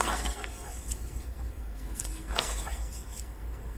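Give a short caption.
Glossy magazine pages being turned and handled by hand.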